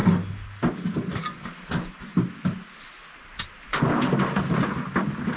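A run of irregular heavy thuds and knocks over a low rumble, busiest about four seconds in.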